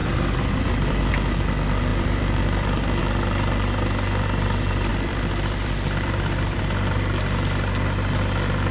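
Motorboat engine running steadily, a constant low hum.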